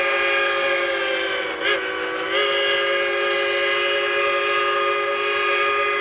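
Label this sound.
steam whistle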